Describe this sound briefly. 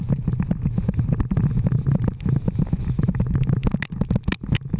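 Loud, steady low rumble of wind and water spray buffeting an action camera mounted on an inflatable tube towed at speed across the water, with crackling splashes throughout.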